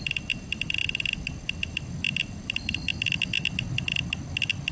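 Better Geiger S-1 scintillation radiation detector sounding its count alarm, a rapid, irregular stream of short high-pitched chirps, one per detected count. The fast rate comes from the naturally occurring radioactive check source lying on it, with the reading in the high range.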